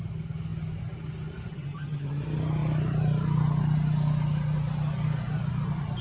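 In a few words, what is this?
engine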